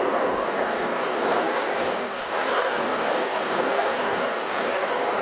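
Steady rush of sea water churning and splashing along the moving catamaran's hull.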